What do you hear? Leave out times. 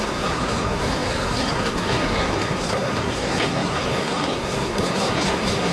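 Hydraulic excavator at work: a steady engine and hydraulic drone with frequent clanks and rattles.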